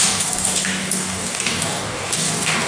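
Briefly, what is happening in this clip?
Water running from wall taps and splashing as hands are washed under them.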